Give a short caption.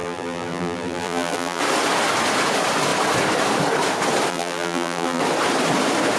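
Sea surf washing steadily on the shore, with wind on the microphone.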